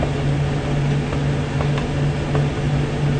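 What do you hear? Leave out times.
Steady low hum of a fan or air-conditioning unit in a small room, with a few faint ticks from a marker writing on a whiteboard.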